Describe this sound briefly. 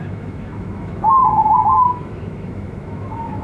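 Zebra dove (perkutut) cooing.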